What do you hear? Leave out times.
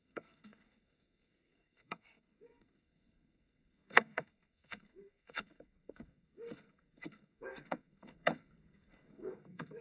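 Irregular sharp knocks and clicks.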